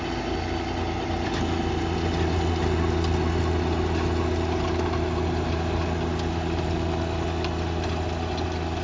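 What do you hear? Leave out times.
John Deere 1025R compact tractor's three-cylinder diesel engine running under load, driving a King Kutter rear rotary tiller through garden soil.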